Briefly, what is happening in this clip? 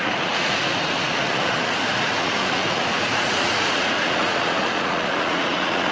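Boeing 737-800's CFM56-7B turbofan engines running at taxi power as the jet taxis, a steady jet whine and rush.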